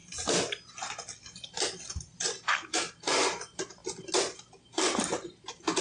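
Small plastic spring toy (slinky) being handled, its coils clicking and slapping together in many short, irregular clicks.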